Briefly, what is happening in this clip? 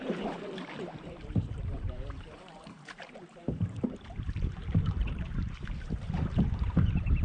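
Open canoe being paddled on choppy water: paddle strokes splash, with scattered light knocks.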